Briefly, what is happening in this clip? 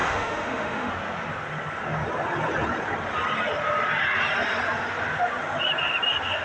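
Street traffic: a pickup truck drives past close by.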